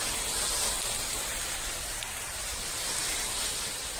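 Crop sprayer's nozzle hissing steadily as it puts out a fine mist of spray onto grapevines.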